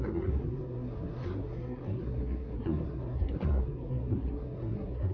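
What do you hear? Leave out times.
Steady low drone of a yacht's onboard machinery, heard from inside a cabin below deck.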